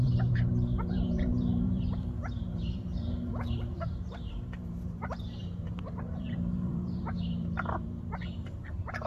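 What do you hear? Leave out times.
Penned partridges calling: a run of short, repeated high chirps and calls throughout, with a steady low hum underneath.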